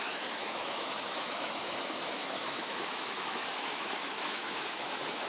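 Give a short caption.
Muddy floodwater rushing in a fast torrent, a stream in flood overflowing its banks and pouring over a walkway. A loud, steady rush of water.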